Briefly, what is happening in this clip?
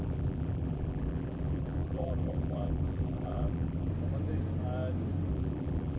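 Steady low drone of a small van's engine and tyres heard from inside the cab while driving, with a few faint spoken sounds over it.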